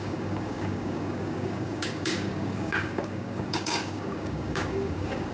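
Metal spoon clinking against a plastic bowl of white powder: several sharp clinks in the middle, the loudest a little past two and a half seconds in, over a steady low hum.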